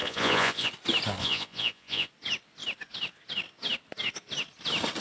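A bird calling over and over in short, high, downward-sliding chirps, about three a second.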